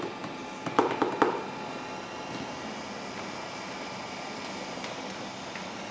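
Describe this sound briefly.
Handling noise from a quadcopter drone with a phone strapped under it being moved about.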